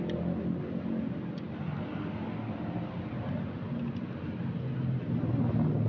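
Road traffic passing close by: car and motorbike engines and tyres in a steady rumble that swells about six seconds in as a motorbike goes past.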